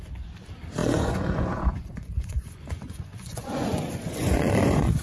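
A herd of horses moving past on grass, with two swelling stretches of rustling noise, the second and louder one about four seconds in.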